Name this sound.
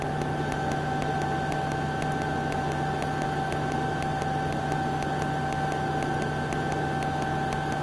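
TIG welder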